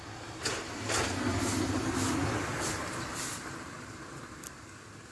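A motor vehicle passing by: its engine noise swells about half a second in and fades away over the next few seconds.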